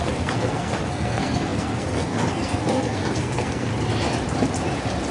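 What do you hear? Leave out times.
Steady rain falling, an even hiss with many small drop ticks scattered through it.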